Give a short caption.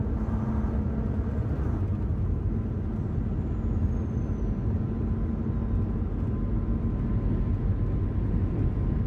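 Steady engine and road noise of a Volvo semi truck cruising, heard from inside the cab, with a constant low hum.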